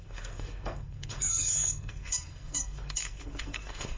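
Holmes Hobbies SHV650 steering servo working the front steering of an RC crawler: a steady low buzz as it pushes, a few clicks, and a short high-pitched whine about one and a half seconds in as the motor drives. The steering is running into its stops because the servo's endpoints are not yet set.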